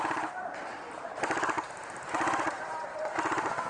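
Airsoft rifle firing short full-auto bursts of rapid clicks, four bursts about a second apart.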